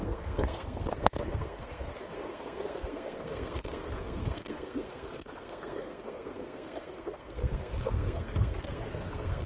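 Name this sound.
wind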